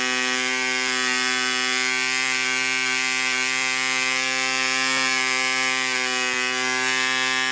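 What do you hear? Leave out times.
PAW 100 1 cc two-stroke model diesel engine running at high speed with a high-pitched buzz.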